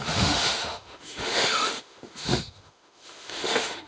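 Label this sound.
handsaw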